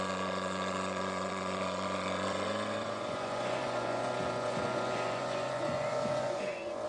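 Portable fire pump's engine running at high speed with a steady drone while it drives water to the hoses; its pitch dips slightly near the end.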